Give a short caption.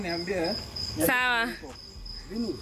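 A cricket trilling: one steady, high-pitched continuous tone throughout. Loud, excited men's voices rise over it in wavering bursts.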